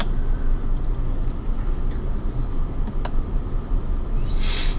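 Steady low rumble of background noise, with a couple of faint clicks near the start and another about three seconds in, and a short breath-like hiss near the end.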